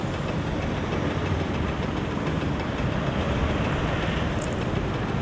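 Motor scooter engine idling steadily, with city street traffic around it.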